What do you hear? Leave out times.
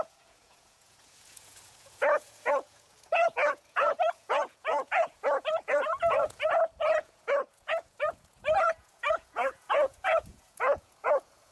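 A pack of three beagles baying with rapid, short, overlapping barks as they run a scent track. The cry breaks off briefly a few times and picks straight back up.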